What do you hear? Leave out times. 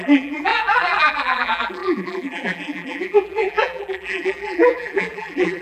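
Human laughter, chuckling and snickering.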